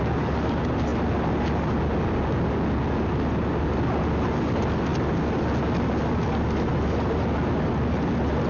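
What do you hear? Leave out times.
Loud, unbroken din of a crowd with indistinct voices, heavily distorted.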